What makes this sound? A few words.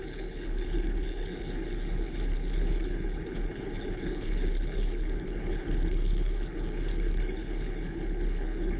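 bicycle riding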